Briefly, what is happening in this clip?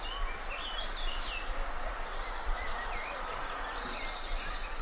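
Outdoor ambience: birds chirping and calling.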